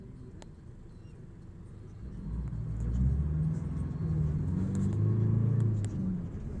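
A car driving past close by: its engine rumble swells about two seconds in, holds loud for several seconds, then fades near the end.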